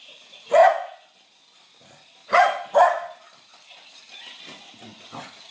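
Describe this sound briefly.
A dog barking over and over, sharp loud barks often in quick pairs or threes with short pauses between.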